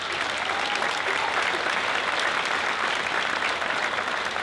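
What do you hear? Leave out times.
The orchestra's last notes die away.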